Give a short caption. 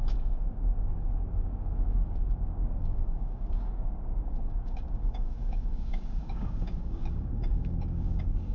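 Ford Bronco's 2.7-litre EcoBoost twin-turbo V6 heard from inside the cabin while driving.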